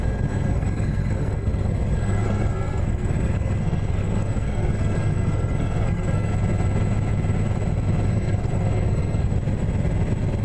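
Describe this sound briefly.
Aérospatiale Gazelle helicopter in cruise flight, heard inside the cabin: its turboshaft engine and rotors make a loud, steady low drone with thin high whining tones over it.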